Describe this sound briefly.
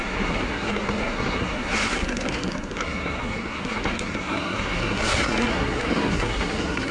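Bosch Performance Line CX mid-drive motor of an e-mountain bike whining steadily under pedal assist on a climb, over a low rumble and scattered sharp clicks from the bike on the rough trail.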